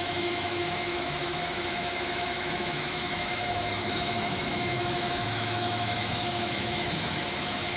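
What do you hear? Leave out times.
Air Shammee car-wash air dryer blowing through its hose.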